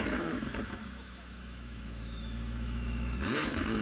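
McLaren 600LT's twin-turbo V8 with an aftermarket exhaust, a rev dying away into a low idle while a thin high whine slides down in pitch. A quick blip of revs comes in near the end.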